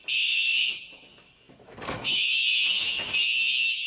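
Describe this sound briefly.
Simplex TrueAlert fire alarm horns sounding in the temporal-three evacuation pattern: groups of three short horn blasts with a pause between each group.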